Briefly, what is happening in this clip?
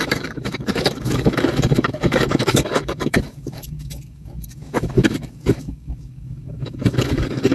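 Plastic handling noise from a car's instrument-cluster surround: irregular scraping, rustling and sharp clicks and knocks as the Perspex lens is seated and its small screws are driven back in with a hand screwdriver.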